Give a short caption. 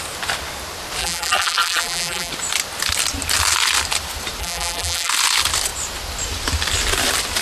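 Crisp romaine lettuce leaves being torn apart by hand.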